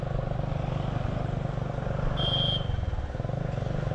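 Motorcycle engine running steadily under way, a low pulsing hum whose note shifts briefly about three seconds in. A short high-pitched beep sounds a little past two seconds.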